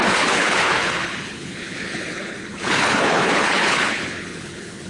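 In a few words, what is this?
ocean waves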